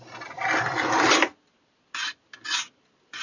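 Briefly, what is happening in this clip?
Williams O gauge model locomotive's electric motors and gears whirring as its wheels run along the rails, driven back and forth. It runs in many short starts and stops, with a few longer runs that grow louder as it speeds up.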